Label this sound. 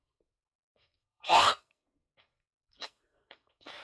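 sneeze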